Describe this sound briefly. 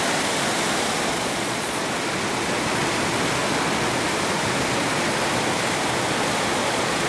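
Trümmelbach Falls, glacial meltwater plunging through a gorge inside the rock, making a steady, dense rush of falling water and spray.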